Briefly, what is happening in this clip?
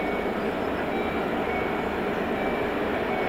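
060DA diesel-electric locomotive hauling a train of tank wagons as it approaches from a distance: a steady rumble and rail noise that grows slightly louder.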